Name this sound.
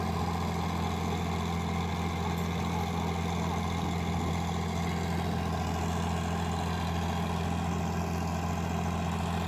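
tractor engine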